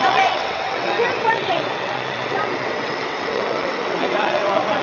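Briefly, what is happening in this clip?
Model train of a diesel locomotive and tank cars rolling past close by.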